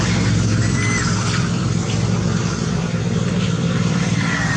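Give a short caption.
A steady low engine hum under a constant hiss of outdoor noise.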